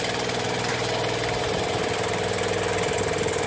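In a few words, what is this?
garden tractor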